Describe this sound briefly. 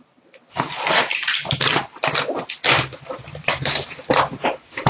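Foil hockey-card packs from a 2016-17 Upper Deck Fleer Showcase box crinkling and rustling as they are handled, pulled from the box and stacked.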